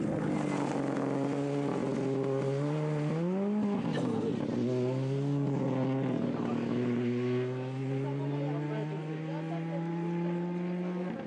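Rally car engine at high revs on a gravel stage. Its pitch holds, dips briefly, sweeps up sharply about three and a half seconds in and falls back as the throttle lifts, then climbs steadily again. The level drops slightly in the last few seconds as the car pulls away.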